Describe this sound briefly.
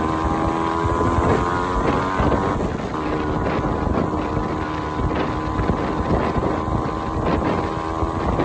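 Yamaha RX135 two-stroke single-cylinder engine pulling away and accelerating up through the gears.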